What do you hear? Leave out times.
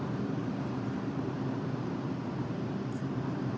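New York City subway train at the station platform, running with a steady low drone and a faint high whine now and then.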